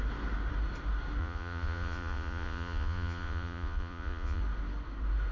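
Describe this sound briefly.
Riding noise from a motorcycle under way: a steady engine-and-road drone under heavy wind rumble buffeting the action camera's microphone.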